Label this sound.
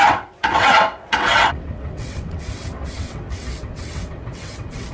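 metal file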